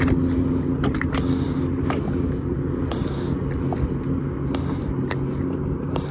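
Close handling noises as a small crappie is unhooked by hand: scattered sharp clicks and rustles over a steady low hum.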